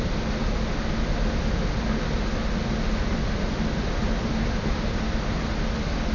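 Steady rumble and road noise heard from inside a moving shuttle bus.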